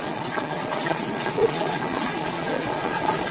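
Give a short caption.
Water running steadily in a small washroom.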